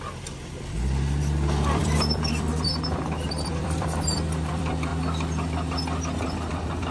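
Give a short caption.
Komatsu bulldozer's diesel engine running steadily.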